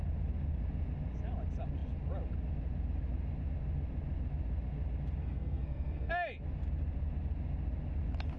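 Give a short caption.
Steady low rumble of an idling off-road vehicle engine.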